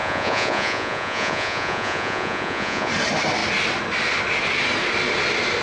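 Vivalto double-deck passenger coach running at speed, heard from inside: a steady rush and rumble of wheels on rail, swelling louder about half a second in and again around three to four seconds.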